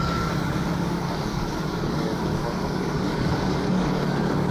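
Steady low hum of a motor vehicle's engine running, growing louder near the end.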